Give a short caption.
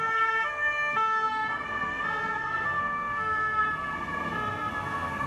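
Police escort sirens sounding as a motorcade passes.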